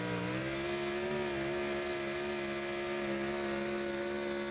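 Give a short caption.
Pro stock 4x4 pulling truck's engine held at high revs under full throttle during a pull.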